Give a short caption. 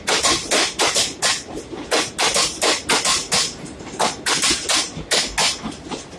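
Passenger coaches of an express train passing at speed, their wheels clattering over the rail joints in quick groups of sharp clicks.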